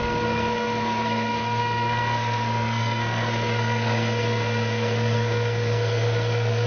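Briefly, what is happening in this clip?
Engine of a Miller Nitro self-propelled sprayer running steadily as it drives through a field with a cultivator toolbar.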